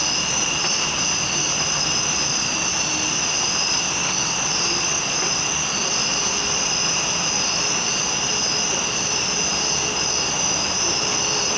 Soundscapes > Nature
Thundershower Compilation 94-5 25
A 93 minute compilation of thundershower audio recorded from my condo's deck. The first half hour is from last night (9/4/25). It was an early evening thundershower that had some wind driven rain. The rest of the audio was taken later that night (9/4-9/5/25) from a slow moving rain event that had mild imbedded thunderstorms. The audio mainly consists of rain, wind, cricket chirps, and occasional quiet thunder rumbles. A good deal of the recording has peaks and valleys as the rain kept alternating between showers and drizzle. Recorded with a Zoom H6 Essential recorder. Edited and mixed with AVS Audio Editor.
field-recording, rain, thunder, crickets, thunderstorm, nature, wind